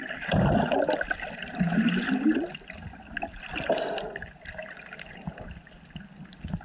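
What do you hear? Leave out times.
Water sloshing and gurgling close to the microphone.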